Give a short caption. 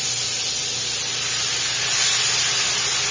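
Cachaça splashed into a very hot disc pan of frying pork belly cubes, hissing loudly as it flashes to steam.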